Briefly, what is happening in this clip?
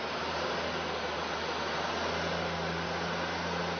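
Heavy vehicle engine running under a steady wash of machine noise.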